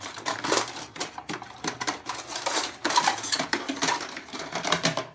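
Irregular clattering and clinking of kitchenware being handled, a quick, uneven run of sharp knocks and clicks.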